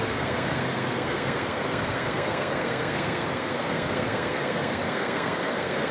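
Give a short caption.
Steady rushing of a waterfall.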